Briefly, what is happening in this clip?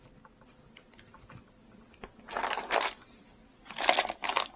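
A small clear plastic parts case being handled.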